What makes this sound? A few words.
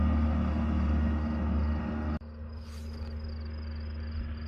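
boat motor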